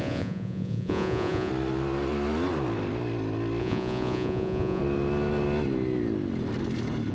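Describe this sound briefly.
Small pit bike engines, an SSR 140 big wheel and an SSR 150, racing on the track, revving up and down again and again as they accelerate, shift and back off for corners.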